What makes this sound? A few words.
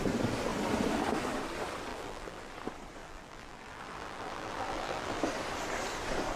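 tyre splash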